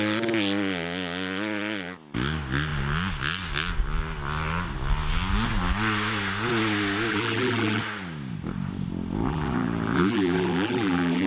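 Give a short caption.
Honda CRF250R single-cylinder four-stroke dirt bike, fitted with a Yoshimura RS-9T full exhaust system, being ridden hard. The engine note climbs and falls again and again as the rider works the throttle and gears.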